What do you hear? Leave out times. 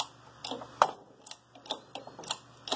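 20-ton stubby hydraulic bottle jack being pumped by hand in a homemade truss-plate press.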